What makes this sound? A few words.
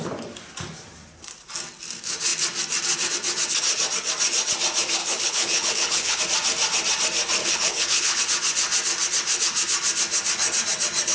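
rasp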